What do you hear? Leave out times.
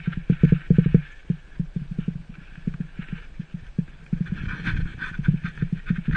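Rockrider 520 mountain bike rattling and clattering over a rough, stony dirt trail at descending speed, a dense run of quick knocks from the bumps.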